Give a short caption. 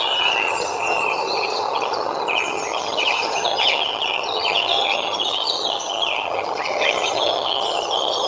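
Small birds chattering and calling in quick, dense series throughout, over a steady background hiss.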